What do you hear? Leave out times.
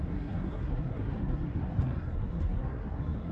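Steady low road and engine rumble inside the cabin of a BMW 650i cruising at speed.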